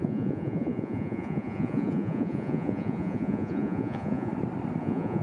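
Boeing 737-8 MAX's CFM LEAP-1B turbofan engines running with a steady rumble and a faint high whine above it.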